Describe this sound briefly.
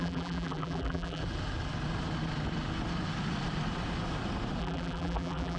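Hero Xpulse 200 4V Pro's single-cylinder engine running steadily as the motorcycle rides along a dirt trail, heard up close by the rear wheel and chain.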